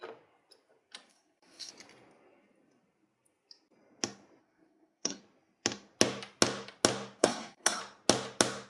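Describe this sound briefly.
A hammer taps a thin steel pin punch held against a small threaded steel lighter part on a wooden board.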